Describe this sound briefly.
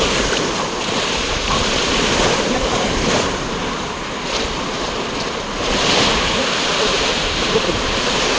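Sea surf breaking and washing onto a beach, swelling and fading as each wave comes in, with wind buffeting the microphone.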